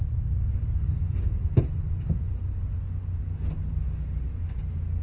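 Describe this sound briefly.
Caterpillar D4 7U crawler tractor's engine running with a low rumble.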